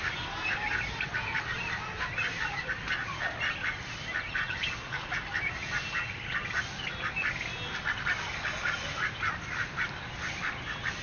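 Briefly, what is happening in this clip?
A flock of domestic ducks, Indian runners and Khaki Campbells, quacking without let-up, many short calls overlapping in a rapid chatter.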